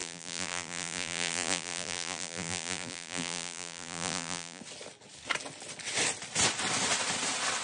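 Clear plastic wrapping bag crinkling and rustling as it is handled and pulled off a new backpack.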